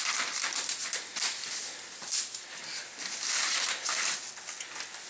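Wrapping paper rustling and crinkling in short bursts as it is handled and folded around a box, with one sharper crackle near the middle.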